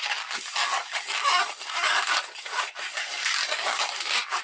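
An inflated 260 latex modelling balloon rubbing against fingers and a ruler as it is handled and bubbles are measured off for twisting: an irregular rustling and rubbing.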